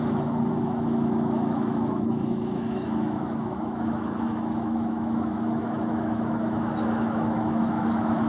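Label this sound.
motorboat engine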